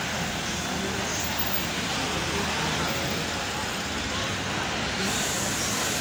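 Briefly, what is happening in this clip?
Steady outdoor city ambience: road traffic running continuously with no single event standing out.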